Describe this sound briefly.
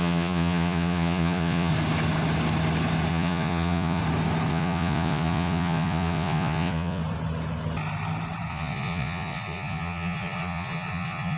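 Mahindra Balkar combine harvester running steadily while harvesting paddy, a loud continuous machine drone with a strong low hum.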